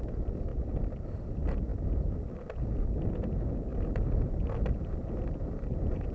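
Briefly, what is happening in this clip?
Wind buffeting the microphone of a camera riding up a hill road, a dense low rumble with scattered small clicks.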